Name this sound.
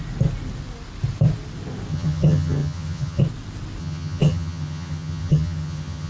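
mixing bowl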